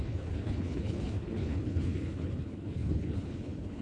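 New York City Subway L train running through a tunnel, heard from inside the car: a steady, loud, low rumble.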